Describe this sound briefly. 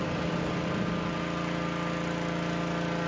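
Engine-driven inflator fan running steadily with an even, unchanging engine note, blowing cold air into a hot-air balloon envelope during cold inflation.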